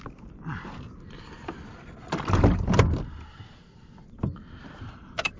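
Irregular knocks, clicks and creaks from the fittings of a plastic Hobie Pro Angler 14 pedal kayak as its gear is handled, with a cluster of louder knocks about halfway through.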